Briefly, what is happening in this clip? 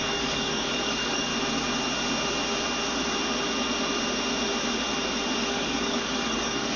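TIG welding arc on a steel exhaust piece: a steady hum and hiss.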